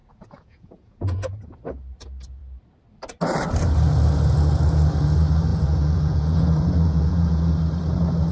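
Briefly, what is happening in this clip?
Footsteps on dry leaves and ground.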